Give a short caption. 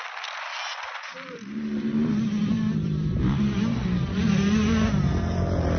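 Motocross dirt-bike engines revving up and down as riders accelerate along the track and over jumps, the pitch rising and falling.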